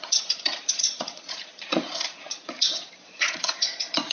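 Metal spoon clinking and scraping against a ceramic bowl in quick, irregular strokes, mashing orange zest into sugar.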